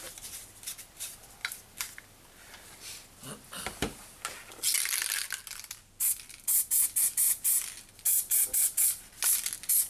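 A spray bottle spritzing: one longer hiss about four and a half seconds in, then a quick run of short spritzes, about four a second.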